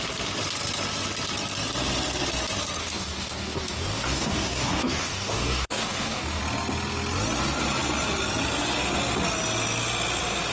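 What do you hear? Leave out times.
JCB 3DX backhoe loader's diesel engine running and revving under load, its pitch rising and falling as the machine works.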